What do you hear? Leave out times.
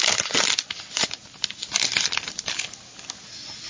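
A foil Yu-Gi-Oh booster pack being torn open and crinkled by hand.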